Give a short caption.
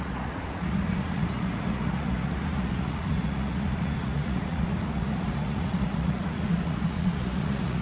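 Cessna Citation CJ2+ business jet's twin Williams FJ44 turbofans running up for takeoff.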